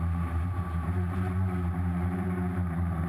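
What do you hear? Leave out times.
A homemade quadcopter's four Turnigy 2217 1050kv brushless outrunner motors spinning 10x4.5 slow-fly props: a loud, steady buzz heard close from the onboard camera.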